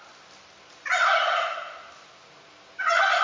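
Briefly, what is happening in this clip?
Turkey toms gobbling.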